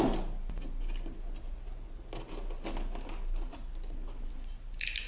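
A cardboard box being handled and its tape seal slit with a snap-off utility knife: a quick scrape as the blade cuts, then rustling and scraping as the box is turned over, with a quick run of sharp clicks near the end.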